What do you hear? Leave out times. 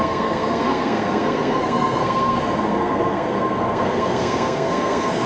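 N700-series Shinkansen train rolling slowly along the platform as it comes in to stop, a steady rumble of wheels and running gear.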